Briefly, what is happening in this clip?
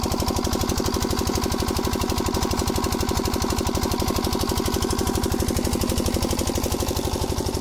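Usha single-cylinder diesel engine running steadily with a rapid, even beat, driving an irrigation water pump.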